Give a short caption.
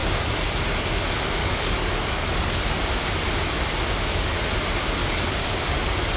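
Stroudwater Falls: river water spilling over a low dam and rushing over the rocks below, a steady, unbroken rush.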